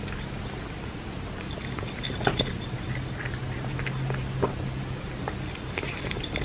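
A cat eating dry kibble from a small ceramic dish: faint mouth and lapping sounds with scattered sharp clicks of the pieces against the dish, the loudest about two and a half seconds in and near the end. There is little crunching: the cat gulps the kibble whole instead of chewing it.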